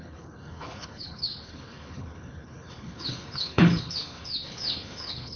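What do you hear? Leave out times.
Baby chicks peeping.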